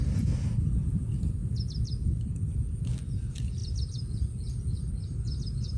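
Wind buffeting the microphone in a low, steady rumble, starting abruptly a moment in, with a small bird chirping in quick runs of three or four notes, three times.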